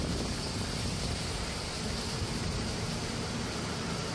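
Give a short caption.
Steady heavy typhoon rain falling on trees and foliage: an even hiss with an uneven low rumble beneath it.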